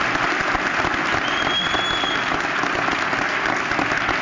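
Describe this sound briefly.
Audience applauding steadily.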